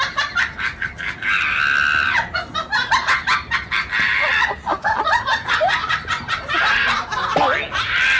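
Someone laughing hard in rapid, high-pitched cackles.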